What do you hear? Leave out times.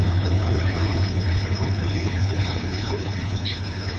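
Loaded freight wagons rolling past at close range on steel rails, over the deep steady drone of a WDG4 diesel-electric locomotive's EMD two-stroke engine, which fades slowly as the locomotive pulls away.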